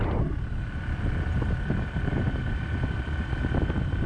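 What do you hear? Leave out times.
Wind buffeting the microphone over the steady rumble of a vehicle moving along a road.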